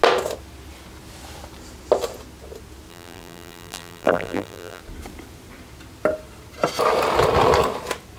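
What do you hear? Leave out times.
Marbles rolling down the wavy grooves of a wooden HABA double-slope marble run and clattering out onto a hard floor.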